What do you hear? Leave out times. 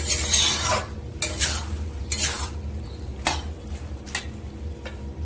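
Flat spatula stirring and scraping chopped bottle gourd and prawns around a wok of fried spice paste, with irregular scrapes against the pan over a light sizzle. A steady low hum runs underneath.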